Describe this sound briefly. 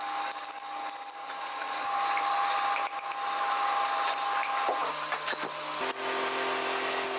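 Motor-driven metal lathe spinning a cast brass bowl while a hand-held cutting tool scrapes its surface.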